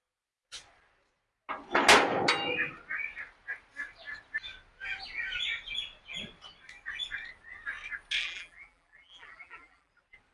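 Birds chirping outdoors, many short high calls in quick succession, after a sudden loud clatter about one and a half seconds in.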